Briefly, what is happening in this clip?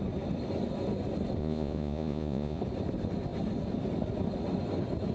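Zittau narrow-gauge steam train running, heard from an open passenger car: a steady rumble of the wagons on the track that holds on without a break.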